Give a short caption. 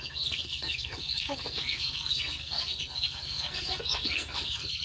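Chicks peeping without a break in a dense, high-pitched chorus, with hens clucking among them.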